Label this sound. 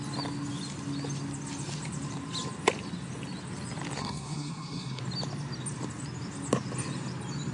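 plastic eggs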